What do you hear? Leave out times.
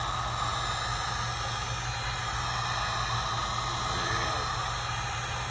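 Heat gun running steadily on low heat, a constant blowing hiss with a low hum underneath.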